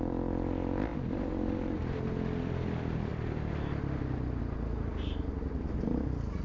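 Bajaj Pulsar NS200's single-cylinder engine running through a full-system Akrapovic exhaust, heard from the rider's seat while riding slowly. The note is steady at first, then wavers up and down with the throttle from about a second in.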